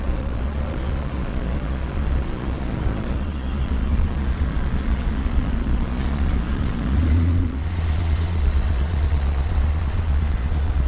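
Street traffic: car engines running close by with a steady low rumble, and a deeper engine drone that comes in about seven and a half seconds in.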